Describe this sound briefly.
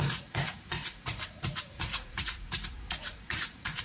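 A wooden masher pounds boiled potatoes into shredded chicken and chana dal in a metal pan.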